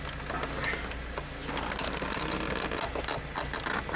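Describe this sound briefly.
Irregular small clicks and taps of plastic dashboard trim being handled and pulled free of its retaining clips, over a steady low hum.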